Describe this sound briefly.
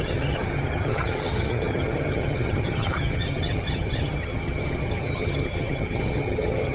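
Outdoor ambience: a low rumble of wind on the microphone under a thin, steady high-pitched drone from insects or other small creatures.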